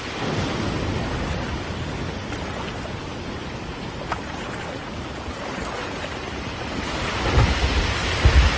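A swollen, muddy river in flood rushing past, a steady roar of water. Several low rumbling thumps come in near the end.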